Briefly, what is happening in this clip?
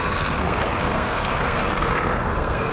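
A steady rushing noise with no clear tone or rhythm, like a whoosh or wind-like rumble.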